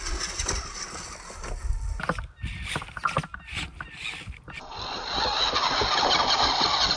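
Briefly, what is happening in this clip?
Small RC rock crawler running over granite boulders: its motor and gears whir, with scattered clicks of tyres and chassis against the rock. The sound changes abruptly a few times.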